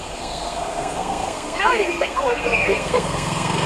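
Go-kart engines running on the track, a steady low drone that grows a little louder in the second half, with faint voices over it.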